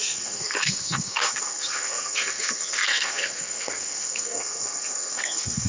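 Steady high-pitched buzzing of an insect chorus, with a few scattered faint clicks and scuffs, one sharper click about one and a half seconds in.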